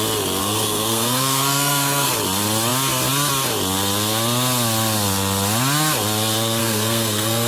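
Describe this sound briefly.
Small New Paxton chainsaw cutting into a jengkol tree trunk near its base.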